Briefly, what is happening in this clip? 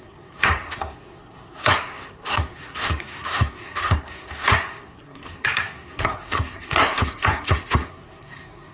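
Kitchen knife chopping a carrot into sticks on a plastic cutting board: quick runs of sharp knocks, several strokes at a time, with short pauses between runs.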